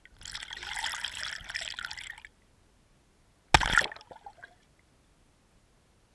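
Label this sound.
underwater camera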